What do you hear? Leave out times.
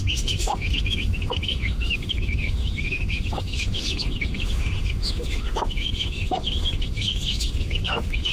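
A flock of twenty-day-old country chicken chicks peeping continuously in a high, dense chatter while pecking at the ground, with scattered short, sharp sounds lower down.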